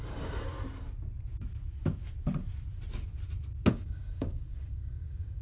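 Loose wooden floorboards being handled: a soft rustle about half a second in, then five sharp wooden knocks, the loudest just past the middle, over a steady low rumble.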